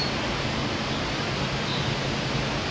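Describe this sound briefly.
A steady, even hiss of outdoor background noise.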